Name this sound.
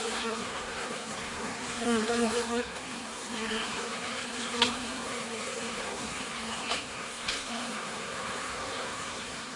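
honeybee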